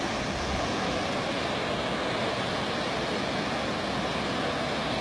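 Flash-flood water rushing down a street: a steady, unbroken rush of water noise.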